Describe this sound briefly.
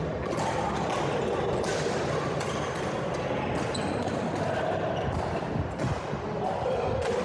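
Badminton play in a large, echoing hall: rackets striking the shuttlecock in repeated sharp hits, with short high squeaks of shoes on the court floor.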